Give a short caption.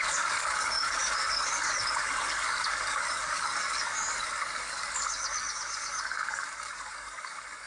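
Small birds chirping and trilling over a steady water-like hiss, a nature ambience.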